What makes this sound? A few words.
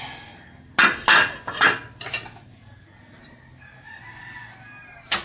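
water splashing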